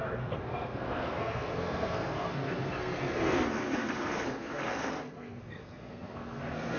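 NASCAR stock cars' V8 engines running in a pack at speed, several dropping in pitch as they pass. There is a louder rush of noise about three seconds in as the multi-car wreck unfolds.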